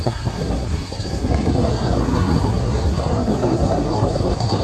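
Narrow-gauge train running, a steady rumbling noise that grows louder about one and a half seconds in.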